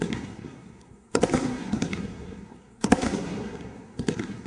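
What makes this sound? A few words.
fireworks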